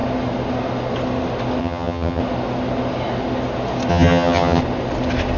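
Steady mechanical hum of a convenience store's interior, with a short low thump about four seconds in.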